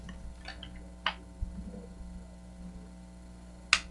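A few short clicks and light rustles of handling at a meeting table, the sharpest one just before the end, over a steady electrical hum.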